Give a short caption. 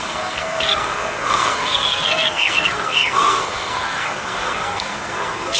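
Several birds calling: quick high chirps and a short rapid run of notes, over lower repeated calls, with a few sharp clicks.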